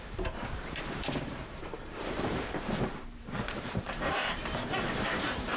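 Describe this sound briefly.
Bedclothes rustling as a person climbs into bed and drags a blanket over himself.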